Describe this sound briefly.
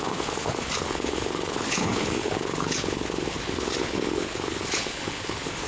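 Domestic tabby cat purring softly.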